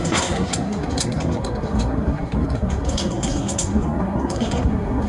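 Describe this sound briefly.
Scattered light clicks and clinks of metal climbing gear, such as carabiners and a belay device, as rope is handled for a leading climber. A low steady rumble runs underneath.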